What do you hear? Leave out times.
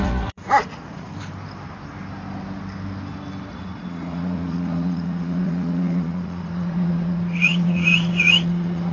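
Bully Kutta dog giving single deep barks, well spaced.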